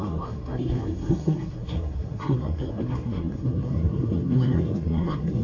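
Running noise inside a JR Central 383-series limited express car, a steady low rumble, with people talking in the carriage over it.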